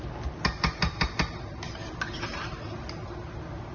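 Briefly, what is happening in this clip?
Metal spoon knocking and scraping against a stainless steel saucepan while chicken curry is stirred, in two runs of quick clicks.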